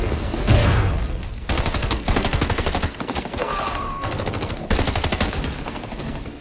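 Automatic rifle fire in a film gunfight: heavy shots, then two long rapid bursts of about a second and a half each, the second about halfway through.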